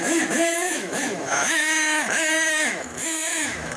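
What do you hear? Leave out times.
HPI Savage X 4.6 RC monster truck's small nitro engine running and revving in bursts.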